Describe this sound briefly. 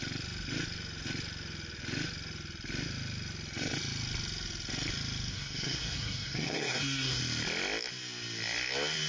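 Speedway bike's 500cc single-cylinder methanol engine running hard under the rider, its pitch repeatedly climbing and dropping as the throttle is opened and eased through the laps.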